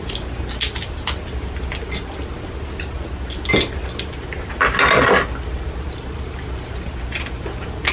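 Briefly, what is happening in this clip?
Crab-leg shells being cracked and picked apart by hand: scattered small cracks and clicks.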